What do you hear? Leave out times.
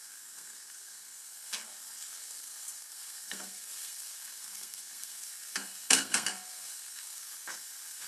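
Chopped onion and ají cachucha peppers sizzling steadily in olive oil in a nonstick frying pan, with a utensil scraping and stirring them in short strokes now and then.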